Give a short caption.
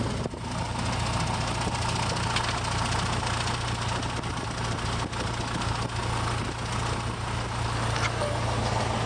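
Cessna 172's single piston engine and propeller running steadily at taxi power, heard from inside the cabin.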